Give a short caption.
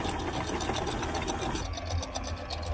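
Electric anchor windlass hauling in the anchor chain: the motor hums steadily, and the links click fast and evenly as they run over the gypsy.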